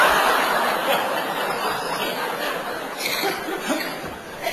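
Theatre audience laughing, loudest at first and dying away.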